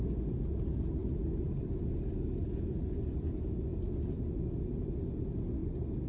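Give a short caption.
Cabin noise of a Boeing 767-300 landing.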